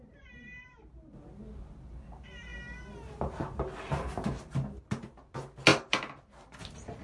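A mackerel tabby house cat meowing twice, two short calls about two seconds apart. A run of sharp knocks and rattles follows, the loudest a single knock about six seconds in.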